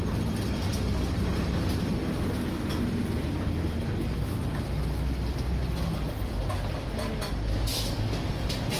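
Steady low rumble of street traffic, with a few short, sharp clatters near the end.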